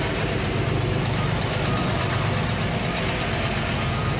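Chevrolet C6500 box truck's Duramax diesel engine idling with a steady low rumble. A reversing alarm starts beeping about two seconds in.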